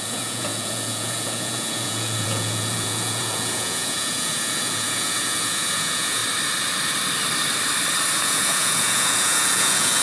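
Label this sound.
steam locomotive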